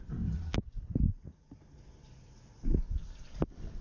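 Handling noise from a handheld shower head and its metal hose being picked up: a few low thumps and two sharp clicks, over a faint hiss of water.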